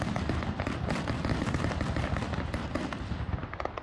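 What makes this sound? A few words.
fireworks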